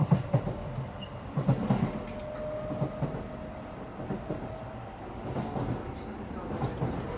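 Keio 9000 series commuter train running, heard from inside the car at the gangway between cars: a steady rumble with sharp knocks, and a steady whine that stops about five and a half seconds in.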